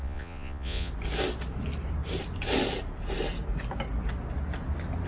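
A man slurping mouthfuls of ramen noodles: several short, airy slurps, the loudest about two and a half seconds in.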